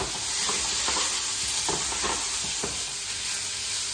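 Vegetables and crispy seitan strips sizzling in a hot wok as they are stir-fried, with a spatula scraping and knocking against the pan several times over a steady hiss.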